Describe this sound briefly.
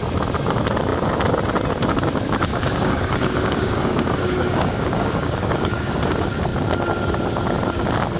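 ČD class 451/452 ('žabotlam') electric multiple unit running along the line, heard on board: a steady low rumble of wheels on rail with faint steady whining tones over it.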